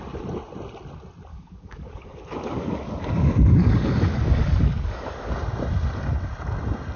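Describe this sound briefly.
A dog splashing through river water and swimming while fetching a stick.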